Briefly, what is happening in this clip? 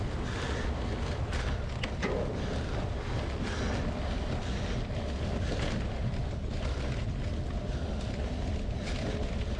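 Steady wind rumble on the microphone of a camera riding along on a mountain bike at race speed, with frequent small knocks and rattles from the bike over rough ground.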